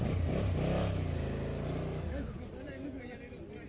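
Motorcycle engine running loudly close by as the bike pulls away, then fading with its pitch rising and falling as it rides off through a cone slalom.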